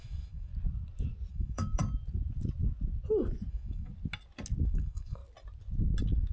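A metal fork clinking and scraping against the inner pot of a small rice cooker while scooping food, two sharp clinks about two seconds in and more a couple of seconds later, over a low rumble. A short hum of approval sounds about three seconds in.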